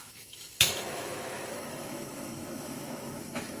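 Small handheld gas torch clicking alight about a second in, then a steady hissing flame.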